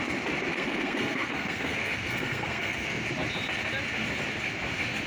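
Passenger coaches of a moving train running on the rails: a steady rush of wheel and track noise with irregular clicks as the wheels pass over rail joints.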